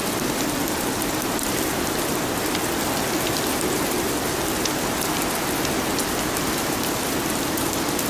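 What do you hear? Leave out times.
Steady, even rushing noise from an ambience soundtrack, with faint scattered ticks and no change in level.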